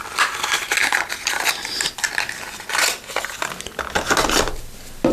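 Packaging being handled during an unboxing: faint, irregular crinkling with light clicks and rustles.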